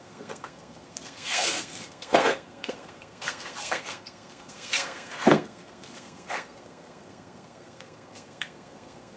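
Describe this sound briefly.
Hands handling tools and parts at a workbench: scattered knocks, clicks and short scrapes.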